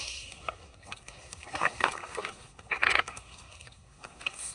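Wind buffeting the microphone in a steady low rumble, with a few short clattering noises about two and three seconds in.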